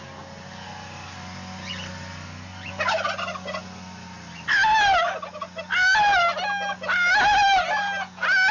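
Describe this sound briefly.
Black domestic tom turkey gobbling over and over.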